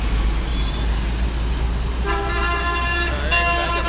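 Heavy road traffic rumbling close by, with a vehicle horn sounding about halfway in and holding for about two seconds, its pitch wavering near the end.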